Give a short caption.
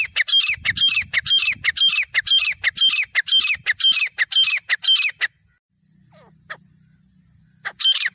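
Grey francolin calling.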